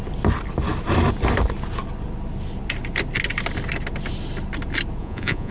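Hands adjusting a camera in a plastic dashboard mount close to the microphone: a string of irregular clicks and knocks with handling rustle between them, and a short rustle near the end.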